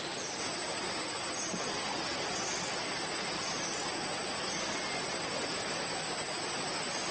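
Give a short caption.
Steady insect chorus.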